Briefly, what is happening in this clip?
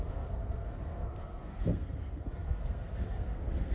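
Strong gusting wind buffeting the microphone over the steady rumble of a Boeing 777X's GE9X jet engines on the runway.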